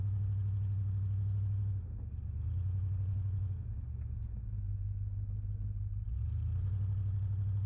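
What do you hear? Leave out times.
Off-road vehicle engine running as it drives up a snow-covered road, a steady low drone whose pitch steps up and down a few times.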